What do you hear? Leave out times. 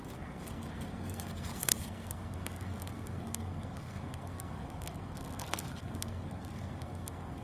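Fingers scraping and digging through gritty potting soil around a radish root, with a few sharp clicks.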